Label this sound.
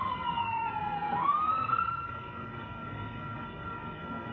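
siren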